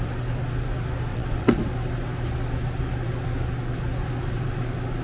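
Steady low hum of background machinery, with one sharp click a little under two seconds in.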